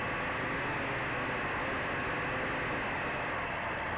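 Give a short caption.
Quadcopter with four DT750 brushless motors spinning 11x4.7 Gemfan propellers, heard from a camera mounted on the airframe: a loud, steady whir whose faint tones drift up and down in pitch as the throttle shifts.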